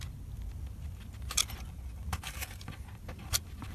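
Utility knife cutting small notches out of PVC push-on rubber trim on a door edge to recess a hinge: a few faint, scattered clicks and snicks, the clearest about one and a half seconds in and again near the end.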